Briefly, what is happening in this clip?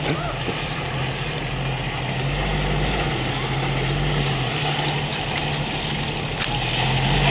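A Jeep Wrangler YJ's engine running at low speed as it crawls through a deep, muddy water hole, with water sloshing and splashing around its tyres.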